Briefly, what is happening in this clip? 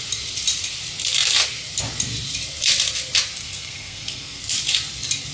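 Small knife cutting and snapping fresh bottle gourd leaves and tender stems into pieces by hand: an irregular series of crisp snips and crackles, with a few light clinks.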